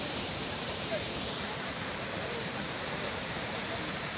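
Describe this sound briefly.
Waterfall: a steady, loud rush of water pouring over rocks, with faint voices of people underneath.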